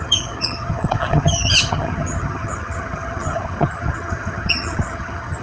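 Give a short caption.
Water rail calling: short, high, squeaky calls at irregular intervals, several falling in pitch.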